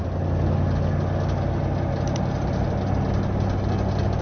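MAN KAT1 truck's diesel engine running steadily while driving on a gravel track: a low, even drone with road noise. A few sharp clicks break in, one about halfway and several more near the end.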